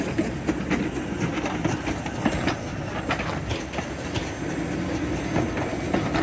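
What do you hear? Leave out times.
Narrow-gauge steam locomotive pulling away.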